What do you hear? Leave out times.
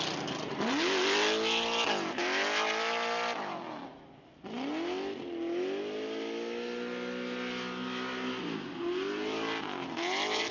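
The 6.0-litre LS2 V8 in a 1989 Nissan 240SX (S13), breathing through long-tube headers, revs up and falls back over and over while the car drifts.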